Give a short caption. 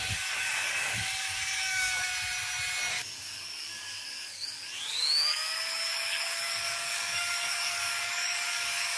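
Handheld rotary tool running at high speed with a steady whine, its bit rubbing and scouring metal parts of a cordless drill.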